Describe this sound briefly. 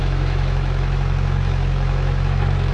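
Kobelco hydraulic excavator's diesel engine running steadily under load as it works earth and broken rock.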